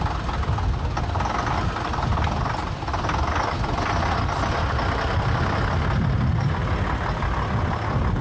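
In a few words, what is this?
bus engine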